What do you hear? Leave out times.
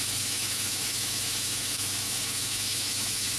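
Chicken pieces sizzling steadily as they fry in a little oil in a frying pan.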